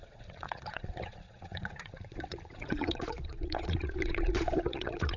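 Water sloshing and bubbling around an underwater camera, with many small clicks and knocks. A low steady hum comes in about halfway.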